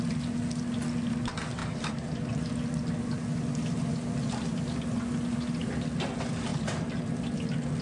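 Snack-bar kitchen noise: a steady mechanical hum under a constant hiss, with scattered light clicks and clatter.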